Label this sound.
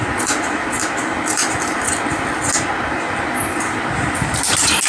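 scissors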